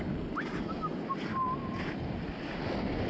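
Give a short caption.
Wind buffeting the microphone over surf breaking on a shingle beach.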